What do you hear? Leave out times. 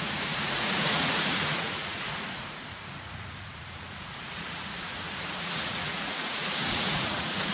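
Ocean waves washing onto a beach.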